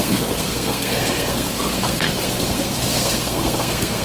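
Pork chops frying in a skillet, a faint steady sizzle, with one light click about two seconds in.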